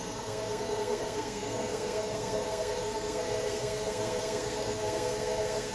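Vertical machining center's geared spindle running unloaded at a steady 2,500 RPM, giving a steady multi-tone whine over a constant mechanical hum.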